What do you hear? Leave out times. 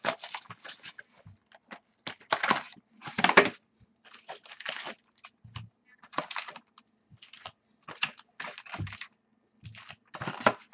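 Shrink wrap and packaging of a trading-card box crinkling and tearing as it is peeled off and the box is opened by hand, in irregular rustling bursts with sharp clicks between.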